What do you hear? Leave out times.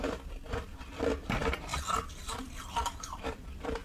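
Thin ice being bitten and chewed: a dense, continuous run of sharp, brittle cracks and crunches.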